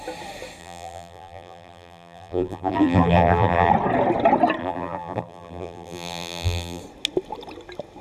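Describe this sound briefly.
Scuba diver breathing through a regulator.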